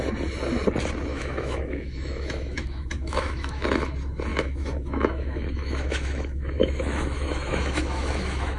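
Close-up biting and chewing of soft, powdery chunks of starch, with scattered small crunches and mouth clicks throughout.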